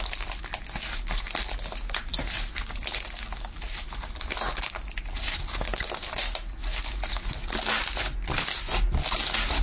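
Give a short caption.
Hands squeezing, stretching and kneading slime, giving a run of small crackling clicks and pops.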